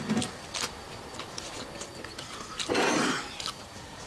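Mouth sounds of eating: scattered small wet clicks and smacks of chewing, and a short breathy rush about three seconds in.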